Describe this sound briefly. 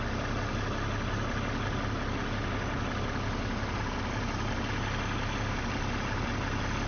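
A 2001 Jeep Grand Cherokee's 4.0L straight-six idling steadily, heard close up with the hood open.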